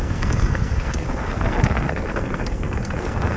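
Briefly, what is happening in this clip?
Wind buffeting the microphone of a camera riding along on a mountain bike, over tyres rolling on a dirt trail and frequent clicks and rattles from the bike.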